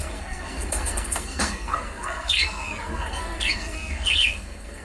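Budgerigars chirping, with several short, falling chirps in the second half, and a run of light clicks about a second or two in from beaks picking at wheat grains. A steady low hum runs underneath.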